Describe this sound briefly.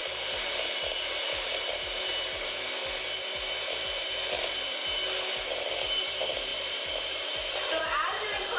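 Electric hand mixer running steadily with its beaters in the bowl.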